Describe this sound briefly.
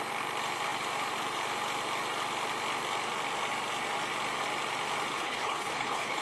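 Emco Compact 5 benchtop lathe running steadily under power, its tool taking a cut along a turning shaft fed by the stepper motor.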